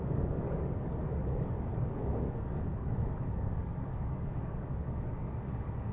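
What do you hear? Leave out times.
E259-series Narita Express electric train running at speed, heard from inside the passenger cabin.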